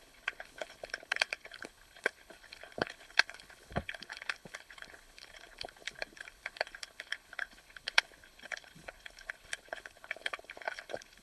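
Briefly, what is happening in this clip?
Underwater sound picked up by a submerged camera.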